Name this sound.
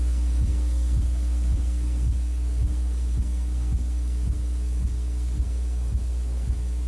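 electrical hum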